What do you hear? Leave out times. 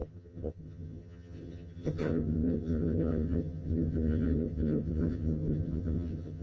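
Muffled gurgling and sloshing of water, with scattered short clicks and knocks.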